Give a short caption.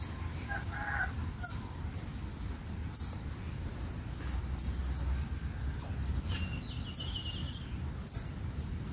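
A small bird repeating a short, high chirp over and over at a steady pace, over a low outdoor rumble.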